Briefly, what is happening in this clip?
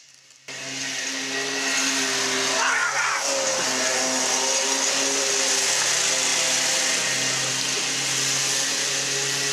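Riding lawn mower engine running steadily, loud and even.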